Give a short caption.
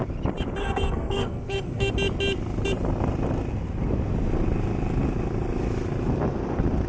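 Motorcycle running along a mountain road.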